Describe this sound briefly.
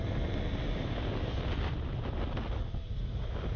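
Heavy, steady wind buffeting on a motorcycle rider's microphone while riding, the microphone wrapped against rain; the motorcycle's engine is only faintly heard beneath it.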